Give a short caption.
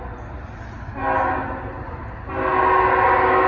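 CSX freight locomotive's air horn sounding as the train approaches a grade crossing.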